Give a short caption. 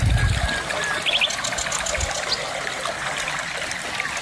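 Spring water trickling and splashing steadily into a stone fountain trough.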